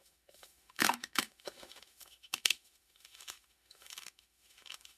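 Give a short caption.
Hands crushing and crumbling blocks of powdery chalk: a steady run of irregular soft crunches and crackles, with a few sharper, louder snaps.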